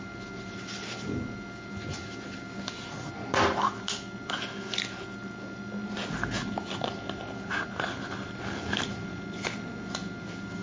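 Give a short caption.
Foil wrappers of Kinder Surprise chocolate eggs crinkling and tearing as they are unwrapped, with the chocolate shell cracking and the plastic toy capsule and paper leaflet being handled: irregular small crackles and rustles.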